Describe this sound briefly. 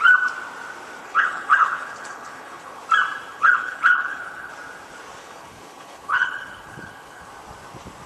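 A dog barking in quick clusters: about ten barks, in groups of two to four with pauses between groups.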